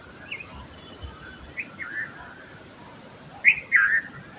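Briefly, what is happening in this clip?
Red-vented bulbuls calling.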